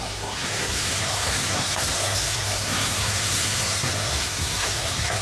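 Sliced vegetables and chicken sizzling in a nonstick frying pan on a gas burner as they are stirred with a spatula. The steady sizzle grows fuller about half a second in, with a few light scrapes of the spatula against the pan.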